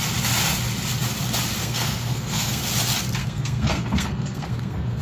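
Cloth rustling and rubbing as hands smooth dyed fabric and roll it onto a wooden hongdukkae roller, with a few light knocks about three and a half seconds in and again near the end. A low steady hum runs underneath.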